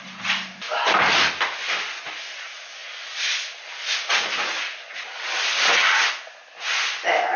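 Several separate handling noises, short rustles and knocks a second or two apart, the loudest about half a second in.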